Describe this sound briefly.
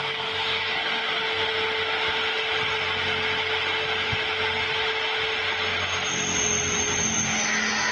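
Corded electric drill running continuously, boring a hole down into a galvanized steel tube.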